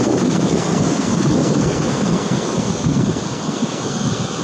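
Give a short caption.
Wind gusting against the microphone over a steady rush of sea and surf.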